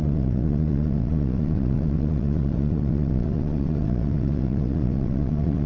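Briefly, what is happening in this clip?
Road vehicle's engine running steadily at cruising speed, with tyre and road noise, heard from the moving vehicle.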